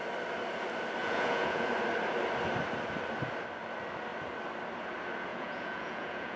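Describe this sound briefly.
A short train of diesel locomotives with a snowplough unit passes through, engines running with a steady whine over the rolling noise. It is loudest early on and fades as it draws away.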